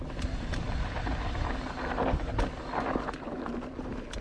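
Mountain bike ridden fast down a rough race trail: tyres rumbling over the dirt, with many sharp knocks and clicks from the bike rattling over bumps.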